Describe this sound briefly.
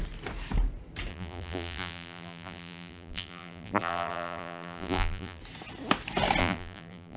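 Cardboard shipping case being slit open with a blade and its flaps torn away: a string of rasping cuts and tears in the cardboard, with dull knocks as the case and boxes inside are handled.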